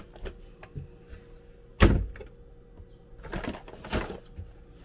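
Bottles of cleaning supplies being handled and taken out of a cabinet: scattered light clicks and knocks, one sharp knock about two seconds in, and a brief rustle near the end.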